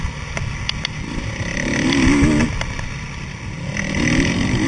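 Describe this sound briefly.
GasGas 300 EC single-cylinder two-stroke enduro bike engine being ridden hard, its revs rising and falling back several times as the rider opens and closes the throttle. Knocks and rattles are scattered through it.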